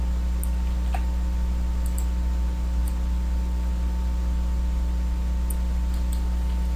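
A few faint, sharp computer mouse clicks, scattered irregularly, over a steady electrical hum.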